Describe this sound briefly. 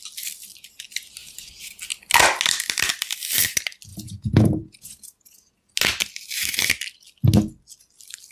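Fresh celery stalks snapped and torn apart by hand.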